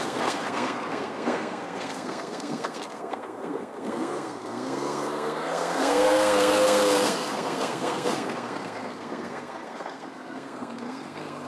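Polaris ATV engine running while riding. It revs up about four and a half seconds in, the pitch climbing to its loudest and highest just past halfway, then drops back to a lower, steady note near the end.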